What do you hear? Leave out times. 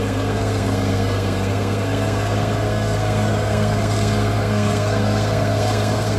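Caterpillar D6R crawler bulldozer's diesel engine running steadily as the dozer works, a low even drone.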